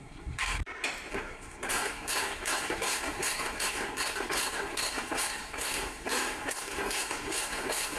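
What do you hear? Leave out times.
Hand ratchet wrench clicking in a long, fast run as bolts are worked loose.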